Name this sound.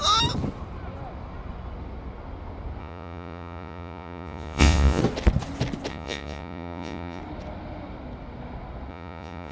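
bang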